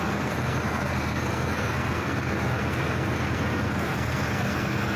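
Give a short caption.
Silage baler running steadily: a loud, continuous machinery drone with a steady low hum.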